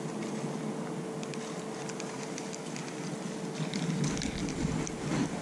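Fishing reel being wound in during a lure retrieve: a faint steady whine with scattered small clicks. From about four seconds in, a low rumble of rod handling or wind on the microphone comes up.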